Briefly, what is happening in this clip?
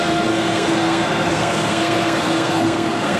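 Boeing 787 Dreamliner's GE turbofan engines running at low taxi power: a steady rushing jet noise with a constant tonal hum running through it.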